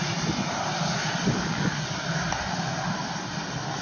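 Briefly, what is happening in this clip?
Airbus A320 jet engines running at taxi power as the airliner rolls slowly by.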